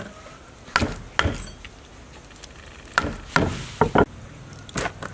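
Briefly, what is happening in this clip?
A large kitchen knife chopping raw fish into steaks on a round wooden chopping board: about ten sharp, irregularly spaced chops as the blade goes through the fish and strikes the wood.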